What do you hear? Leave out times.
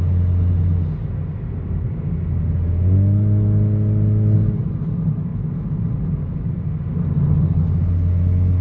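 Hyundai Elantra GT Sport's 1.6-litre turbo four-cylinder through an aFe axle-back exhaust while driving: a steady low exhaust rumble.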